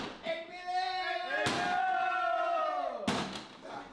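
A person screaming in long, high, held yells of excitement, broken by three loud bangs of objects being knocked over and slammed down: one at the start, one about one and a half seconds in, and one near the end.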